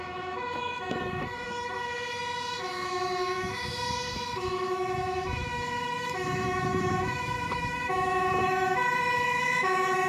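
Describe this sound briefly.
Emergency vehicle's two-tone siren alternating high and low notes, growing louder as it approaches.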